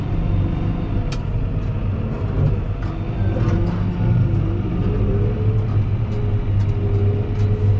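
Fendt 724 Vario tractor's six-cylinder diesel engine running steadily while it manoeuvres with a front snow plough. A whine rises and falls slowly with engine speed, and there are a few light clicks.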